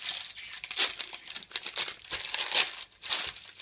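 Wrapper of a puff pastry block being torn open and peeled back by hand: irregular rustling, crackling crinkles, loudest about a second in and again near the three-second mark.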